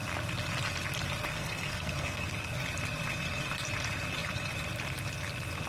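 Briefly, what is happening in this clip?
Whole chicken frying in hot oil in a wok: steady sizzling and bubbling with scattered small pops, over a faint steady whine.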